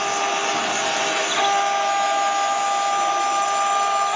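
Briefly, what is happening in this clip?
JNEM-800 CNC stone engraver's spindle and cutter grinding into a stone block: a steady, loud machine whine over a gritty cutting noise.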